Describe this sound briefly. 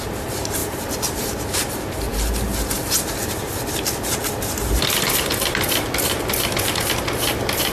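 Wet brush scrubbing liquid across a flat aluminium plate: a steady rough hiss.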